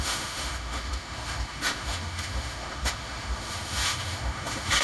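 A few short, scratchy swishes of a grass broom sweeping a dirt floor, coming at uneven intervals, with the loudest stroke near the end.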